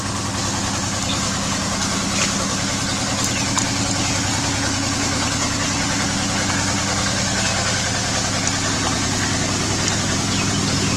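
An engine idling steadily, growing slightly louder near the end.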